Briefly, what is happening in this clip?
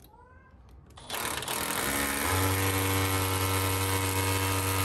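Cordless drill boring through the back of a metal distribution-board box into the wall.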